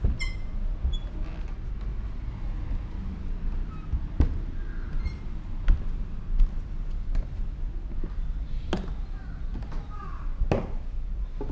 garden, Chishakuin temple, Kyoto - walking the wooden floor
gardens sonority
veranda, steps, drops
Kyoto Prefecture, Japan